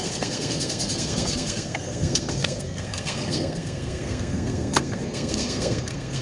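Steady low rumble of outdoor vehicle noise, with a few sharp metallic clicks of a wrench working on the bolts of an Isuzu 4HF1 diesel cylinder head.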